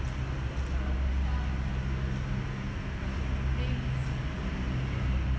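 A steady, loud low mechanical drone with indistinct voices faintly in the background.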